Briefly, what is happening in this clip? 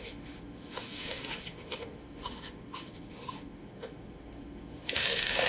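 Plastic slinky's coils clicking and rattling softly as it is handled on top of a stack of cardboard boxes.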